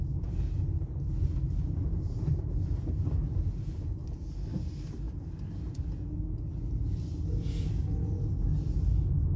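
Steady low rumble of a car driving at low speed through city streets, heard inside the cabin: road and engine noise.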